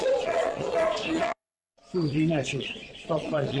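Dog barking mixed with men's voices; about one and a half seconds in, all sound drops out for half a second, then the voices come back.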